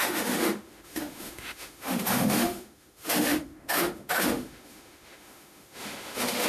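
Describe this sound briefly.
Irregular scraping and rubbing strokes of a hand tool worked over a wet cement-based coating on bathroom walls and floor, coming in bursts with short pauses between them.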